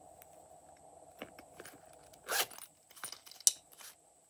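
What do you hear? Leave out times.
A small plastic toy handbag being handled and opened.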